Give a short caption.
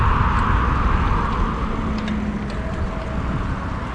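Wind buffeting the microphone with road and traffic noise while riding a Stromer ST2 speed pedelec at speed.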